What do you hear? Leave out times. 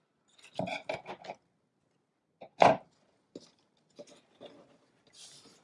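Scissors snipping through paper and cut paper strips being handled and rustled on a tabletop.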